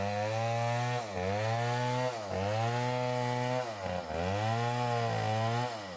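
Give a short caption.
Two-stroke chainsaw engine revved hard over and over.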